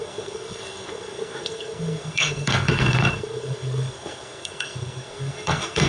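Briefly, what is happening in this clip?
Ceramic ramekins knocking and clinking as they are picked up and set back down on a tray.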